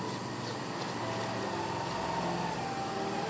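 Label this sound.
motorcycle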